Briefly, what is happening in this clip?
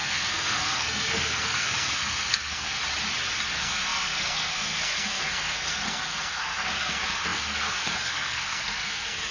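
Chopped marinated duck frying in a hot pan: a steady sizzling hiss.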